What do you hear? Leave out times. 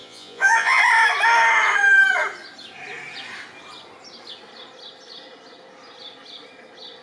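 East Frisian Gull (Ostfriesische Möwe) rooster crowing.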